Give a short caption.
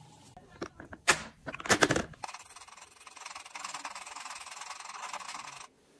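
Alcohol marker tip rubbing on paper, first in short rhythmic back-and-forth strokes and later in a longer, steadier scratchy stroke.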